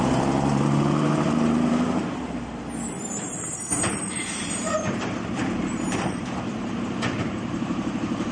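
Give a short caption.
Automated side-loading garbage truck working its curbside route.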